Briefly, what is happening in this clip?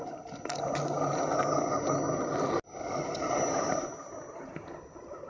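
1/10-scale Axial SCX10 RC crawler driving over forest ground: its electric motor and gear drivetrain run with a steady high whine over the crunch of tyres on twigs and dirt.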